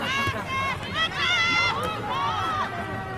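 Women's voices shouting short, high-pitched calls across the pitch, one call held longer about a second in.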